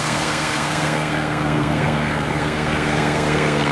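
A faint, steady engine drone that slowly grows louder.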